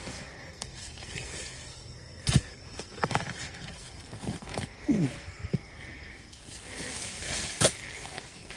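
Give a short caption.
Shovel and mattock digging into packed clay soil.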